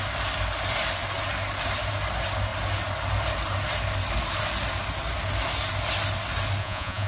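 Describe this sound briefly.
A mixture of soy sauce, chilli sauce, ketchup and vinegar poured into hot oil and vegetables in a stainless steel wok.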